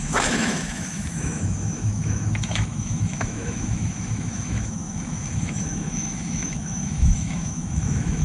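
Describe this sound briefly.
Steady high-pitched drone of insects.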